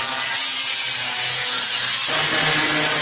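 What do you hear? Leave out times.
A handheld power tool runs with a steady whine.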